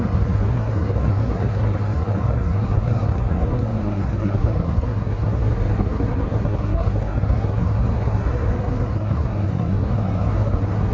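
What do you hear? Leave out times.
Bass boat running at full speed on its 300XS outboard: a steady, unchanging engine drone with a constant rush of wind and water over it.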